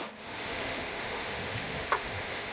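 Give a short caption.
A shallow mountain stream rushing and splashing over rocks: a steady even rush of water.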